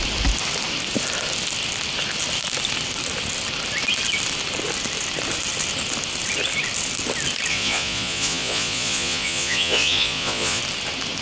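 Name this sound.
frying meat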